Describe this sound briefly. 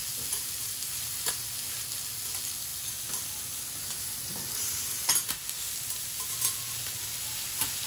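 Hiroshima-style okonomiyaki, squid, shrimp and pork sizzling steadily on a hot teppan griddle. Metal spatulas click and scrape against the griddle plate now and then, in small clusters.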